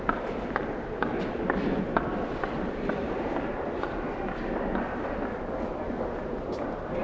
Moscow, Underground station Ploshad Revolyutsii - People and Trains Traffic
Underground, People, Train